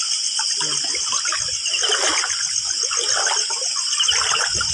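Shallow stream water trickling and splashing over rocks, with a few soft knocks near the end. Insects chirr steadily in the background.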